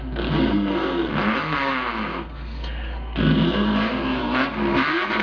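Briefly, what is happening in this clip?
A man imitating an import car's engine with his mouth: a buzzing vocal engine note that revs up and falls back again and again, like shifting up through the gears.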